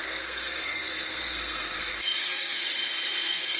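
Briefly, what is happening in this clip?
Power tools working metal, running in long loud steady stretches that change abruptly from one cut to the next.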